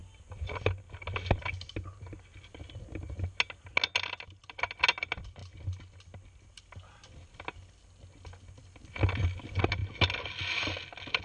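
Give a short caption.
Handling noise from a camera mounted on an airsoft rifle as it is carried and swung about.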